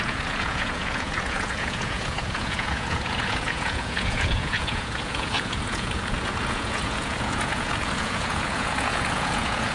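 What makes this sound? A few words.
car engine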